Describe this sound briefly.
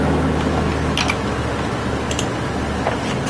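Computer keyboard and mouse clicking: about a dozen faint, irregularly spaced clicks as dimension values are entered.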